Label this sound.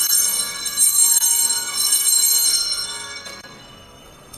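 altar bells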